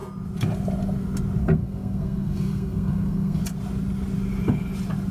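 A steady low hum runs throughout. Several short, sharp clicks and knocks come from handling a Nikon F4S camera body as it is turned over and set down.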